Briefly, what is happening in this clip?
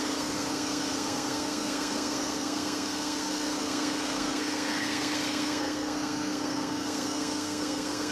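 Csepel YBM 90 N horizontal machining centre running under power: a steady machine hum with a constant low tone.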